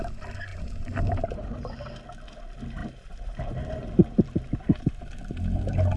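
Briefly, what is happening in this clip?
Muffled water noise on an underwater camera.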